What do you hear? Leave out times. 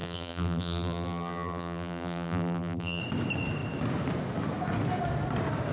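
Basketball thumping on a hardwood gym floor again and again during live play, with players' voices calling out and echoing in the hall.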